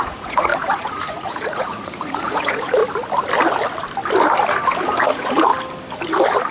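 Pond water sloshing and swishing in uneven surges as a person wades through it, pushing a bamboo-framed scoop net through the water.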